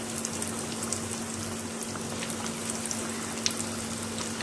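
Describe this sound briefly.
Breaded chicken cheese rolls deep-frying in hot oil on a low flame: a steady bubbling sizzle with small crackles. A faint steady hum runs underneath.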